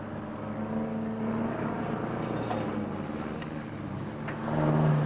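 Motor vehicle engines running on the road, a steady hum, with a deeper engine note swelling louder about four and a half seconds in.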